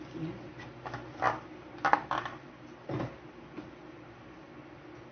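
A few short clinks and knocks of kitchen utensils and dishes being handled, loudest between about a second and a half and two seconds in, over a steady low hum.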